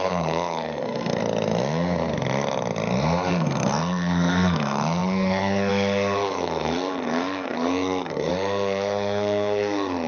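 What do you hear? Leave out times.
Two-stroke gasoline engine of a giant-scale 104-inch Slick aerobatic RC airplane, a DA engine, running hard through throttle changes. Its pitch swings up and down again and again as the plane manoeuvres and passes.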